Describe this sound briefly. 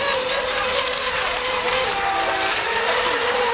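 Several radio-controlled racing boats running at speed, their motors making a steady high whine, with fainter pitches sliding up and down as the boats pass and turn, over a steady hiss.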